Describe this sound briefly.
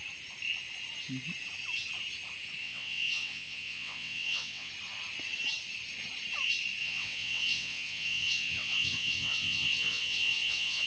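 Steady high-pitched insect chorus.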